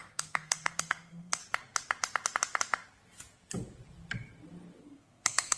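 Quick run of small sharp clicks, about seven a second, then a dull thump, then another run of clicks near the end.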